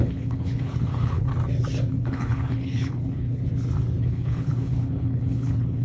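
A steady low hum with faint, scattered rustling and brushing sounds over it.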